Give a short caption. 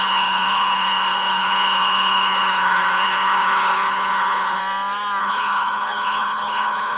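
Lapidary wet trim saw's diamond blade cutting through a Lake Superior agate.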